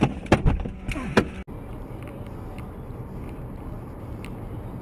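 A quick run of sharp knocks and clatters, then an abrupt cut, about one and a half seconds in, to the steady road and engine noise inside a car cruising on a highway at about 95 km/h.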